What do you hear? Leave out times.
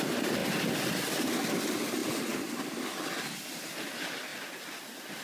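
Skis sliding and scraping over snow with wind rushing over the microphone, an even rushing hiss.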